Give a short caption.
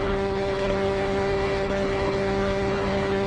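RCTimer 5010 630KV brushless motor and propeller of a delta-wing FPV plane in flight, heard through the onboard camera: a steady whine over a hiss of wind rush.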